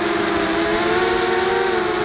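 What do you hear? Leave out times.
Racing quadcopter's brushless motors and propellers whining steadily, heard close from its onboard camera.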